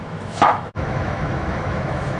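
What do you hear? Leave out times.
A cleaver chopping apple on a bamboo cutting board: four sharp knocks.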